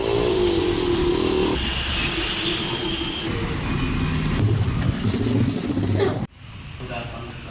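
Street ambience of road traffic and indistinct voices. About two-thirds of the way through it cuts off abruptly to a quieter indoor room sound.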